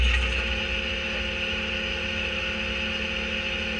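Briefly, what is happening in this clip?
Autocar/Leach rear-loader garbage truck's diesel engine running steadily.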